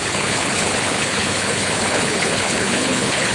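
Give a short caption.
Steady rain falling.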